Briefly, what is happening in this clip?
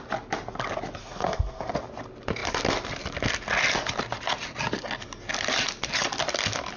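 Cellophane wrap being torn and crinkled off a trading-card mini-box by hand, in irregular crackles.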